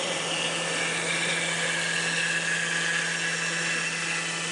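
The 10 kW HSD spindle of a 5-axis CNC router running at speed while its cutter mills the workpiece: a loud, steady machining noise with a constant low hum and a high whine that wavers slightly in pitch.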